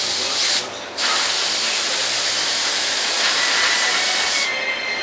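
Gravity-feed spray gun hissing as it sprays white paint: a short burst of about a second, a brief pause, then a longer steady burst that cuts off near the end.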